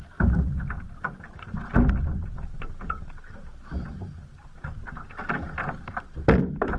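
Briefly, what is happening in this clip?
Water sloshing and splashing against the hull of a capsized one-person outrigger canoe while the paddler in the water rights it and climbs back aboard, with wind rumbling on the microphone.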